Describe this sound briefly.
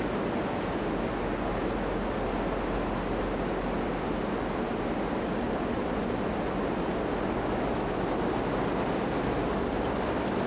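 Steady rush of water washing along the hull of a passing ultra-large container ship, with wind and a low engine hum underneath.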